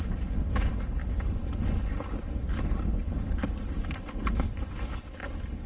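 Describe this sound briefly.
Skis running through powder snow on a tree run, with steady wind rumble on the microphone from the downhill speed and scattered small ticks and knocks.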